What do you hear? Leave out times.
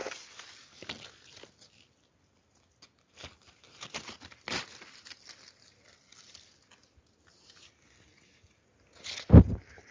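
Fig leaves rustling and scattered light clicks as a green fig is handled and picked from the tree by hand.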